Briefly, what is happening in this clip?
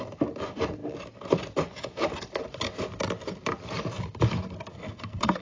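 Gardening scissors cutting through a thin cardboard box: an irregular series of quick snips with crackling of the card as it is worked.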